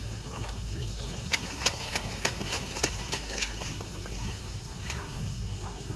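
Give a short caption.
Shallow muddy paddy water sloshing, trickling and splashing as rice seedlings are pulled up by hand from a flooded nursery bed.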